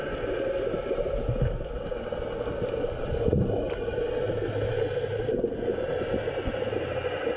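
Underwater sound: a steady mechanical drone with a constant whine, over muffled water noise, starting just after the opening.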